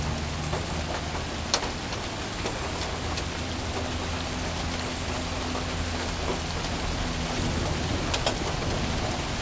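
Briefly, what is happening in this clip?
Steady rain falling, an even hiss throughout.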